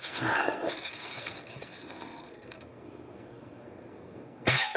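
Daisy Red Ryder lever-action BB gun: metallic rattling and clinking as the gun is handled for about two and a half seconds, then after a pause of about two seconds a single sharp shot near the end, followed by a brief metallic ring.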